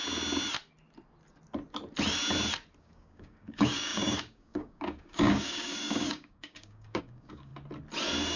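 Ryobi cordless drill-driver unscrewing screws from a plastic frame, in about five short bursts of under a second each, its motor whining steadily during each run. Small clicks and knocks of the bit and screws come in between.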